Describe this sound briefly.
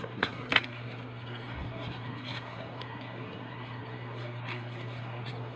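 Cards being handled and shuffled by hand, with scattered short snaps and taps as they are riffled and set down.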